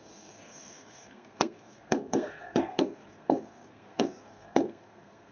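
Chalk writing numbers on a greenboard: a long scratchy stroke near the start, then a string of sharp taps and short scrapes, about two a second.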